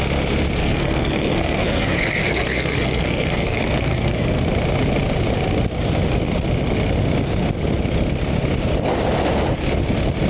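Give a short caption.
Racing kart engine running continuously at race pace, heard onboard from just behind the driver, loud and steady, with its note shifting as the kart goes through the corners.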